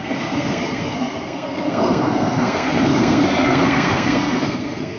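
Sea surf: a wave breaking on the beach and washing up the sand, swelling to its loudest about three seconds in and dying away near the end.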